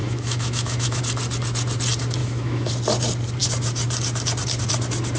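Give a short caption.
Stabilo pencil scribbling and rubbing on collaged book-page paper, in two runs of quick back-and-forth strokes with single scrapes between, over a steady low hum.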